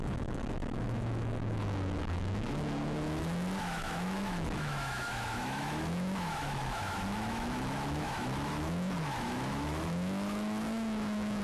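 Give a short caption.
Drift car engine heard loud from inside the cabin, revving up and falling back again and again under throttle and gear changes. Long stretches of tire squeal run through it as the car slides through the corners.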